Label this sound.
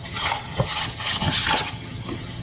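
paper money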